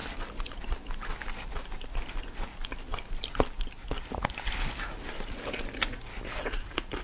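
Close-up mouth sounds of eating durian flesh: chewing with many short, sharp clicks of the lips and tongue throughout.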